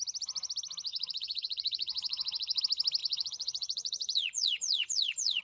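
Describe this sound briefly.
Male domestic canary singing in breeding condition: long, loud, high rolling trills of rapidly repeated notes, one phrase after another.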